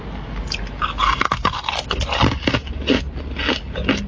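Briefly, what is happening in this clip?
Flaky freezer frost crunching close to the microphone.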